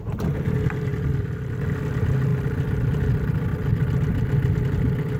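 1975 Evinrude 15 hp two-cylinder two-stroke outboard starting easily on the first pull and then running at a steady idle from about half a second in.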